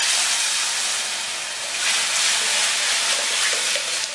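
Tomato-tamarind rasam liquid being poured into a hot stainless steel kadai of tempering, splashing and hissing as it meets the hot oil and spices, with a short lull about two seconds in.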